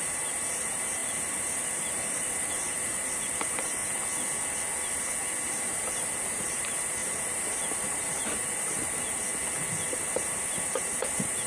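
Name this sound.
hiss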